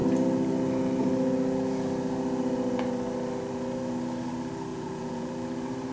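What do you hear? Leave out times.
Grand piano chord left ringing, its sustained notes slowly dying away.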